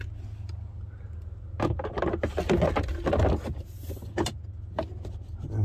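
Plastic glove box of a 2016 Honda Pilot being handled and snapped back into place: a dense run of knocks, scrapes and clicks from about one and a half to three and a half seconds in, then two single sharp clicks as its clips go on. A steady low hum runs underneath.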